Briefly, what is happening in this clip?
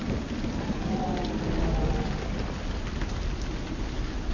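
Thunderstorm.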